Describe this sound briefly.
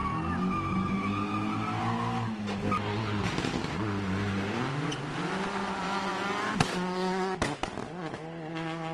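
Rally car engines revving hard one car after another, climbing through the gears and dropping in pitch at each shift and as each car passes, with tyres squealing.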